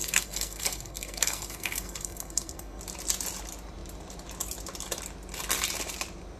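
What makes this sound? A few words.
rustling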